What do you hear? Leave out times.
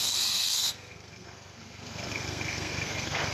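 A high-pressure spray lance hisses loudly as it blasts an engine cylinder head clean.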